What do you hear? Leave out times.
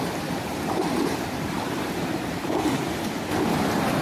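Shallow rocky river rushing steadily.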